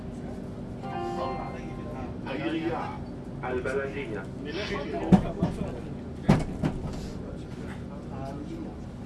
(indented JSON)
{
  "title": "Near Damascus Gate, Jerusalem - Jerusalem Light Rail near Damascus Gate",
  "date": "2015-03-25 12:00:00",
  "description": "Uploaded by Josef Sprinzak",
  "latitude": "31.78",
  "longitude": "35.23",
  "altitude": "765",
  "timezone": "Asia/Hebron"
}